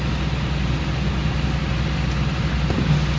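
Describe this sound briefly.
Engine idling: a steady low rumble.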